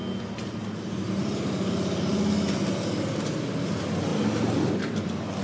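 Steady low mechanical hum of background noise in a busy restaurant kitchen, growing a little louder through the middle, with a few light clicks.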